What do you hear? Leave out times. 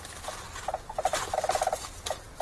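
Weasels in a mating attempt, making repeated bursts of rapid trilling.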